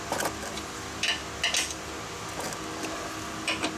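Hand tools clinking and tapping against the steel mower deck and spindle: a handful of short, sharp metallic clicks spread irregularly, over a steady background hum.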